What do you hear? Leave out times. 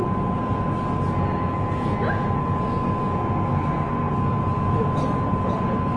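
A steady, loud rushing noise with a thin, high, steady whine running through it.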